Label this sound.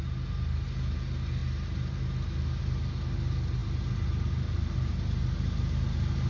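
freight train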